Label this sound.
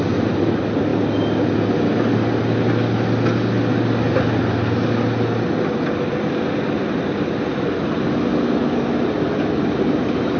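construction machinery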